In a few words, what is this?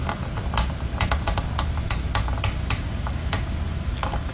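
gauge needle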